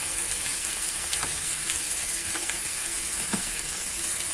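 Soy meat with onion and carrot sizzling quietly in a frying pan on an electric hob that has just been switched off. A steady, even hiss with a few faint ticks.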